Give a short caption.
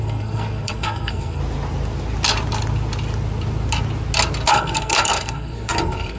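Scattered metal clinks and knocks as a steel mounting bracket is handled, fitted and bolted onto the aluminium square tube of a Mount-N-Lock Heavy Hauler RV bumper.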